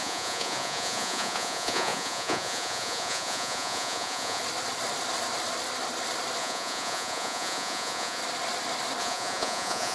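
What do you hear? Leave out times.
Steady hiss of meat and vegetables in sauce sizzling in a steel wok, with a metal ladle stirring and now and then clinking against the pan.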